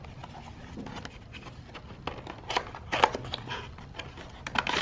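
Cardboard box being handled and slid open by hand: soft scrapes with a scatter of short clicks and taps, most of them in the second half.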